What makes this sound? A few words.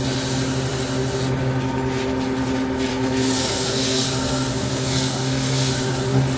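wood lathe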